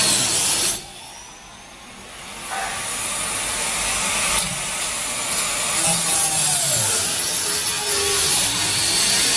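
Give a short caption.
A saw cutting through an EPS foam sandwich wall panel. There are two long runs of cutting.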